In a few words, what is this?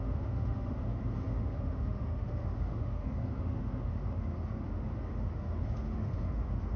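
truck horn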